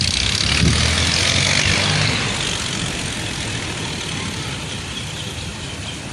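Storm wind rushing through shrubs, with a low rumble. It is loudest in the first two seconds, then slowly dies away.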